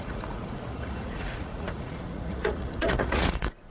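Steady wind and water rush around a small aluminum boat. About two and a half seconds in comes a sharp knock, then a second of scuffling knocks as a baitfish lands and flops on the boat's deck.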